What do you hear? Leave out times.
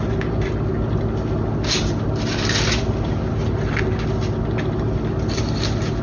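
Baked eggplant slices being handled and laid into a casserole dish.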